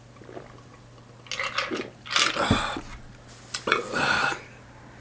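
A person drinking a highball from a glass over ice, swallowing, then breathing out after the drink. There is a knock about halfway through as the iced glass is set down on the table.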